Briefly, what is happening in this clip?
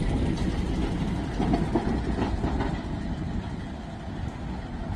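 Tram running on its rails.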